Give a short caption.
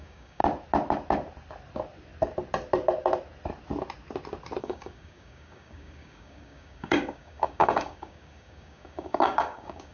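Hard plastic toys being handled, mainly a small plastic toy washing machine picked up and turned over in the hands.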